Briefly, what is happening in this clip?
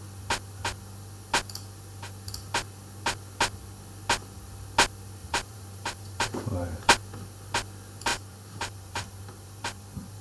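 Sampled rimshot part of a kizomba beat played back on its own.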